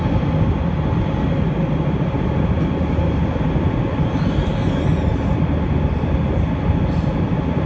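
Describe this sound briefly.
Cabin noise inside an Airbus A320-232 climbing after takeoff: the steady drone of its IAE V2500 turbofan engines and rushing air past the fuselage, with a few faint steady hums.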